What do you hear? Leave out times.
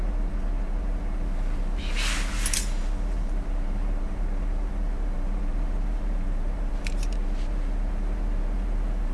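A steady low drone.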